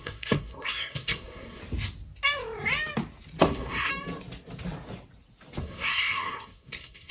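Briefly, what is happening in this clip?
A cat calling again and again, about ten short meows that each rise and fall in pitch: its 'burunya', a trilled greeting meow.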